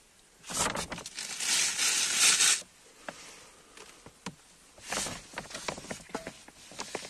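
A spoon stirring in a metal mug, clinking and scraping against the side in a quick run of small ticks. Before it, about a second in, there is a loud rustling noise lasting about two seconds.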